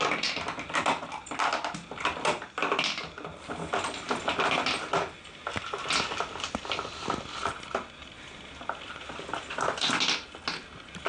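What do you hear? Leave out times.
Hard plastic dog treat puzzle pieces clattering and clicking on a wooden floor as a dog noses and paws at the puzzle board, knocking its lids and bone-shaped pegs about. The knocking is irregular, with two brief lulls.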